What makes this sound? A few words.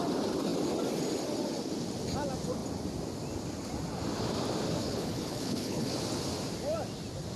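ocean waves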